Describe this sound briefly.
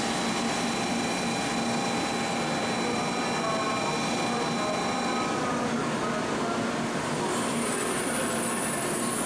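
N700-series Shinkansen train rolling slowly through the curve into the station.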